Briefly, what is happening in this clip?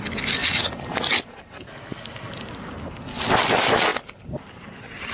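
A car tyre crushing objects on asphalt.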